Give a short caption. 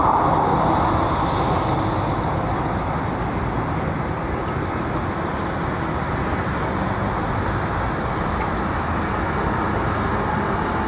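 Steady roar of a taxiing Boeing 737-800's jet engines, mixed with road traffic.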